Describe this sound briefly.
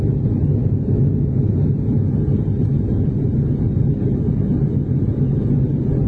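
Airliner cabin noise in flight: a loud, steady low rumble of engines and airflow, unchanging throughout.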